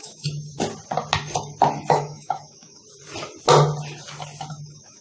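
Soft whole-wheat chapati dough being kneaded by hand in a plastic bowl: irregular squishes and soft slaps of dough against the bowl, with one louder slap about two-thirds of the way through.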